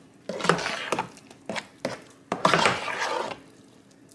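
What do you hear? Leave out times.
Metal spoon stirring a thick, wet chicken-dressing mixture in a baking pan.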